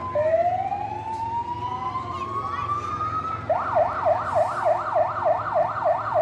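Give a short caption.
Fire engine siren cycling through its modes. It starts on a two-tone hi-lo, moves to a slow rising wail.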